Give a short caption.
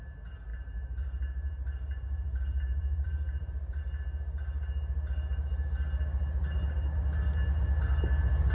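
A CSX freight train led by a GE ES44AH diesel-electric locomotive approaches and passes close by. The diesel's deep rumble builds and is loudest as the locomotive goes past.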